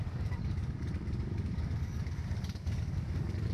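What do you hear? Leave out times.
Motorcycle engine running at low speed in stop-and-go traffic, a steady low rumble with the engines of the surrounding motorbikes and cars mixed in.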